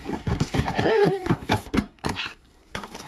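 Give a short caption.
Rubber balloon squeaking and rubbing under a toddler's hands and mouth, in quick bursts of clicks and squeaks.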